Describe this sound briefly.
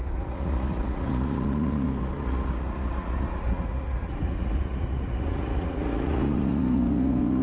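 Motorcycle engine running while riding.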